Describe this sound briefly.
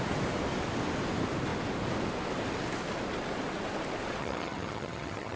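Ocean waves breaking and washing ashore, a steady rush of surf that swells and ebbs.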